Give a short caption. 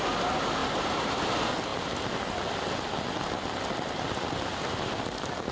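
Heavy rain falling in a steady hiss.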